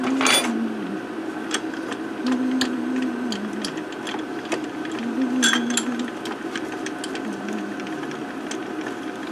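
Harbor Freight 44991 mini mill table being cranked back and forth by its handwheel: the leadscrew and table slide run with a string of ticks and clicks. A low whirring tone comes and goes in stretches of about a second, four times.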